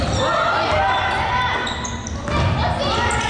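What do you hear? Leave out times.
Game sounds of a youth basketball game in a large gym: a basketball dribbling and bouncing on the hardwood court amid continuous indistinct voices and shouts from players and spectators.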